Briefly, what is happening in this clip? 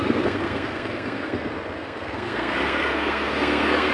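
Motor scooter running while under way.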